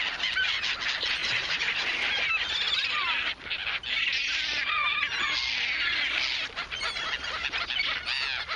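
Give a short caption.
A flock of black-headed gulls calling constantly in overlapping, squealing cries while they squabble over scraps of bread.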